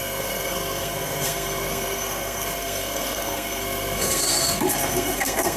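Steady room hum, then from about four seconds in, hands handling a stainless steel whistling kettle's spring-loaded whistle cap on the spout, with a sharp click about five seconds in as the cap snaps shut.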